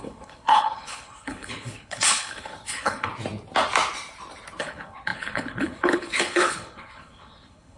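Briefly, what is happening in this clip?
A plastic baby bottle and a small plastic container being handled on a kitchen counter while a bottle is made up: a series of sharp knocks and clicks, about four loud ones, with handling and rustling between them.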